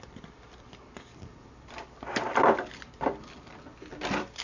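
Paper rustling and crinkling from a folded paper user manual being handled, loudest about halfway through, then a few short rustles and handling knocks.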